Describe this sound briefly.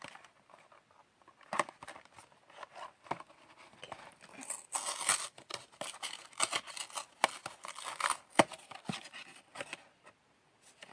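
Small cardboard blind box being handled and opened by hand: scattered clicks, scrapes and rustles of cardboard.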